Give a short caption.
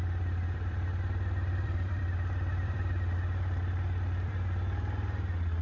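Can-Am ATV engine running with a steady, low drone as it drives across the freshly bladed plot.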